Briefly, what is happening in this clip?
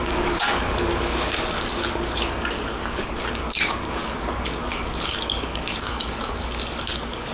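Close-up chewing and mouth sounds of a person eating soft meatloaf and mashed potatoes, with many small sharp clicks scattered throughout, over a steady low hum.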